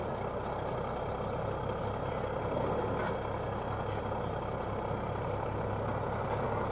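Caterpillar D9G crawler dozer's turbocharged six-cylinder diesel running steadily as the machine moves slowly on its steel tracks. A faint high clicking repeats about three times a second over the engine.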